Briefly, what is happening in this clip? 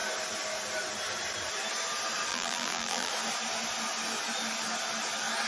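Harbor Freight portable bandsaw (portaband) running and cutting through a bent metal exhaust tube, a steady whir with the blade rasping through the steel.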